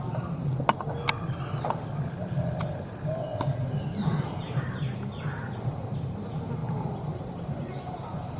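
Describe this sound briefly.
Steady high-pitched insect drone.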